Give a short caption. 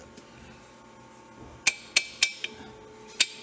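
Snap ring pliers clinking against a large internal steel snap ring as it is squeezed and worked out of its groove in the step pulley bearing housing of a Bridgeport J-head mill.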